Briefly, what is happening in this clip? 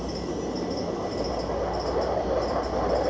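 F-16 fighter jets taking off, jet engine roar swelling as one passes.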